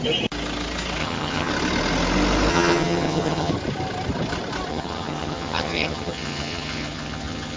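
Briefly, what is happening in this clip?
A motor vehicle engine runs steadily under indistinct voices, with the audio cutting abruptly a couple of times.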